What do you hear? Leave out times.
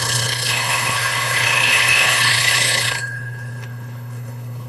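Bench grinder spinning up with a rising whine over a steady electrical hum.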